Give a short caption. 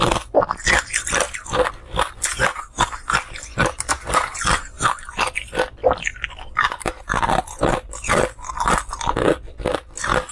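Ice cubes crunched and chewed close to a lapel microphone.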